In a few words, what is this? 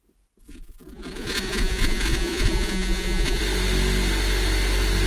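jigsaw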